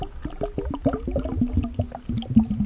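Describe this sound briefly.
Water gurgling and sloshing around a camera held underwater.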